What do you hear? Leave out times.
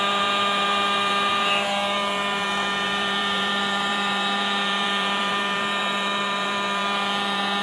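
Handheld TGF electric hot air gun running steadily: its motor and fan give an even, unbroken hum.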